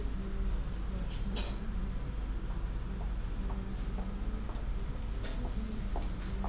bestellungen, kassenpiepsen, der durch die offene tür eindringende strasselärm, tütenrascheln, türkische hintergrundsmusik
soundmap nrw:
projekt :resonanzen - social ambiences/ listen to the people - in & outdoor nearfield recordings